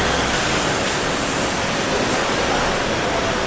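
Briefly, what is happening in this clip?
City street ambience: a steady wash of traffic and urban noise.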